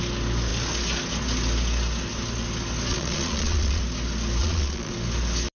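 A boat's engine runs steadily at slow trolling speed, a low hum under wind and water hiss. Near the end the sound drops out for a moment, and a short loud noise follows.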